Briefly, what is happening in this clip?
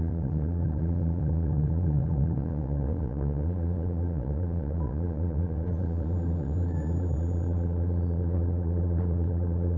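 Euro 3 Mercedes-Benz O530 Citaro city bus with a Voith gearbox, its diesel engine running with a steady low drone, heard from inside the passenger cabin.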